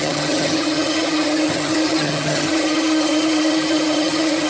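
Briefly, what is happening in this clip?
Kenwood electric hand mixer running at one steady speed, its beaters whisking pancake batter in a plastic bowl: a loud, even motor whine.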